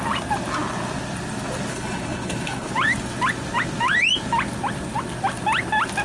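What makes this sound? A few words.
guinea pig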